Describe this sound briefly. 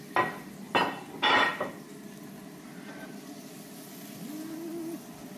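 Pots, pans and utensils being handled.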